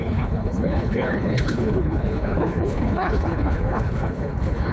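Voices and chatter from players around the softball diamond, with a few short sharp knocks, the loudest about three seconds in.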